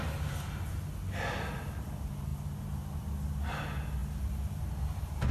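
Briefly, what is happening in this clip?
Two sharp knocks of wood boards being fitted against a wall.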